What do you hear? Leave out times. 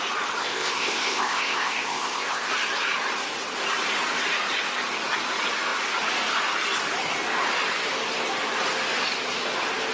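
Steady rushing of water spray and machinery on a fish processing line, where hand-held hoses are used to clean gutted fish.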